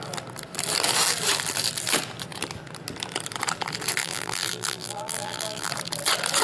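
Foil wrapper of a 2015 Bowman Draft baseball card pack crinkling and tearing as it is ripped open by hand, in a run of uneven crackly bursts, loudest between about a half and two seconds in.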